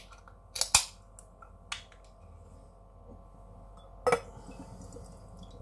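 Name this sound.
beer can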